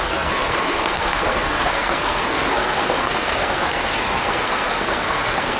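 A small river flowing over shallow rapids: a faint, steady rushing of water, with a couple of tiny clicks about a second in and near the middle.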